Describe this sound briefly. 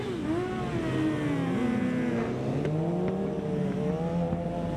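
Engines of a pickup truck and several sport motorcycles accelerating away and passing, their pitches rising and falling one over another as they rev up and shift.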